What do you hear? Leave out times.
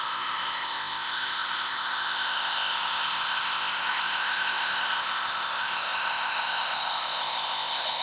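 HO scale model train running on the layout: a steady whirring hiss from the locomotive motor and wheels on the rails, with faint whining tones.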